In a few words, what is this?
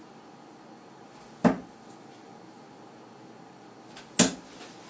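dartboard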